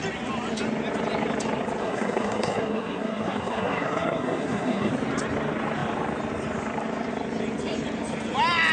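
Helicopter overhead, a steady drone, over the chatter of a crowd.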